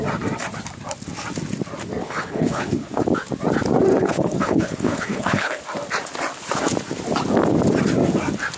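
A Staff and a Bull Terrier puppy play-fighting, making dog noises in uneven bursts, loudest about four seconds in and again near the end.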